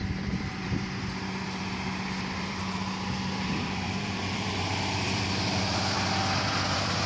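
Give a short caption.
An engine running steadily with a low hum.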